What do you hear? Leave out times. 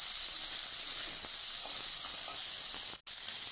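Mixed vegetables (cauliflower, green beans, carrot and peas) sizzling steadily as they fry in hot mustard oil in an aluminium kadai, turned with a metal spatula.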